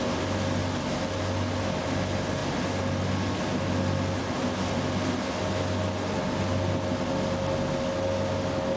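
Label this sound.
boat engine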